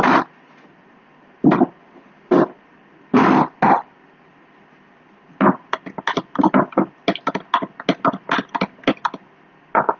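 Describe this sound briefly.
Irregular knocks and clinks of kitchen containers being handled on a countertop: a glass, a jar with its lid and a carton. A few of the clinks ring briefly like glass.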